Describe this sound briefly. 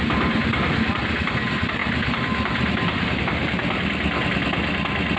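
Greaves 5 HP air-cooled single-cylinder diesel engine running steadily at idle, with a rapid even beat.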